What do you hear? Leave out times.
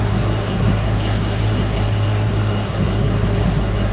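Engine of a river shuttle boat running steadily under way, heard on board: a constant low drone over the rush of the churning wake.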